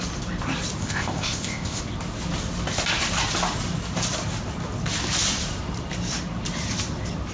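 Pug puppies play-wrestling on a wooden floor: scrabbling claws and scuffles with small puppy vocal sounds, loudest about three and five and a half seconds in.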